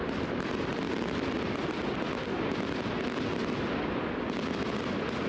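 Fireworks crackling and banging in a loud, dense, unbroken barrage of rapid cracks.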